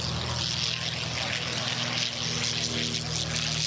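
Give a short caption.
Gloster Gladiator biplane's Bristol Mercury nine-cylinder radial engine and propeller flying overhead during aerobatics, a deep pulsing drone that shifts in pitch and strength as the aircraft manoeuvres.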